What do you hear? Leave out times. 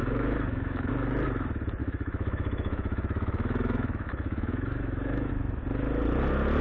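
Quad bike's single-cylinder four-stroke engine heard from the rider's seat, running at changing speed over rough grass and gravel.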